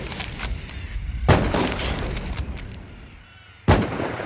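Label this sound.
rifle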